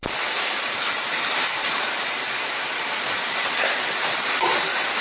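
Thin milk pancake batter sizzling in two hot frying pans on a gas hob, a steady high-pitched hiss. A sharp click at the very start, and a light tap about three-quarters of the way through.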